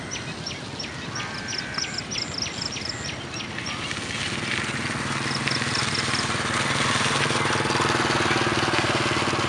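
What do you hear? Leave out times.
Rural dawn ambience over a paddy field.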